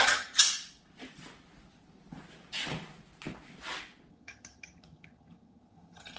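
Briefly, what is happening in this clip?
Metal clicks and clacks of an AR-15-style rifle being handled to single-load a cartridge by hand without a magazine.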